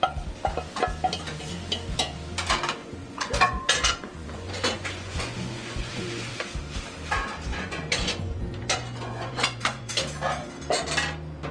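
Wooden spatula stirring spaghetti in a metal frying pan over a gas flame, with repeated sharp clacks and scrapes against the pan and the sauce sizzling; the sizzle is steadiest a little past the middle.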